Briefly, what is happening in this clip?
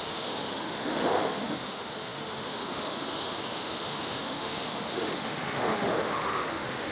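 High-pressure water jet from a BTALI 4HP commercial pressure washer, spraying steadily onto a car's body panels and wheel to rinse off shampoo foam, with a few brief louder surges.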